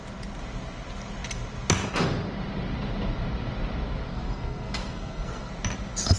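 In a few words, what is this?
machine hum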